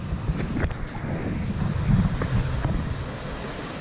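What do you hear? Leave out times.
Rushing white water of a small river's falls and rapids, a steady hiss.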